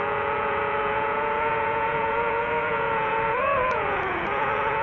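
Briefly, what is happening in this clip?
Small multirotor drone's motors and propellers humming steadily, several close pitches together.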